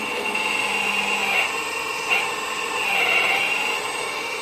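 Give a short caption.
Electric hydraulic pump of a 1/12-scale JDM-1 RC hydraulic excavator running with a steady whine. Its pitch and loudness dip and recover several times as the boom and arm are raised and lowered.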